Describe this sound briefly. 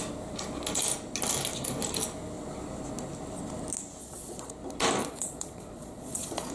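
Small plastic Lego bricks being handled, pressed together and set down on a wooden tabletop: irregular clicks and light clattering.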